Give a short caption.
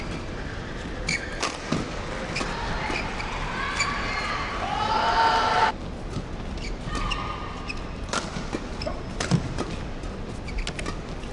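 Badminton rally.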